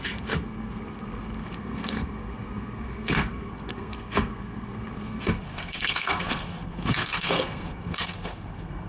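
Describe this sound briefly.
Slime being poked, squeezed, stretched and torn by hand, giving sharp crackling pops and tearing sounds.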